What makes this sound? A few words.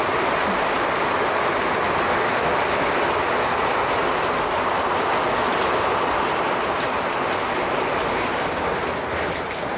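rain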